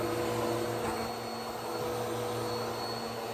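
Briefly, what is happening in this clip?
Bagless upright vacuum cleaner running continuously, its motor hum and high whine steady as it is pushed over the floor.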